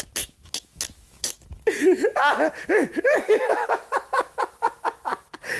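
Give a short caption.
A man laughing hard: first a run of short sharp breathy sounds.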